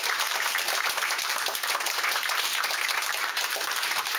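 A small audience applauding, many hands clapping at once in a dense, steady patter.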